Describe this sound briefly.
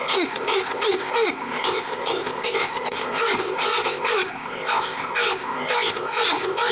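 Electric hand planer winding down in a falling whine.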